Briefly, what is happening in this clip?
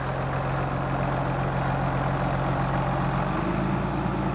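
John Deere 8400 tractor's six-cylinder diesel engine running at a steady speed.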